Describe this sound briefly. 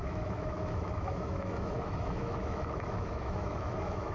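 Steady wind rush and tyre noise picked up by a handlebar-mounted camera on a road bike riding at about 20 km/h over wet asphalt, with a deep rumble from wind on the microphone.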